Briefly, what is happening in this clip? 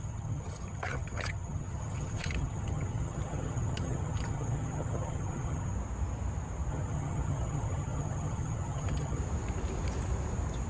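Insects in summer woods making a steady, high, continuous drone.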